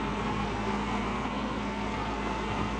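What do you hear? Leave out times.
The dump truck's Caterpillar L10 six-cylinder diesel engine running.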